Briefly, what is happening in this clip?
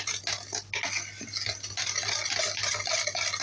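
Wire hand whisk stirring thick cake batter in a plastic bowl, working in the sifted flour.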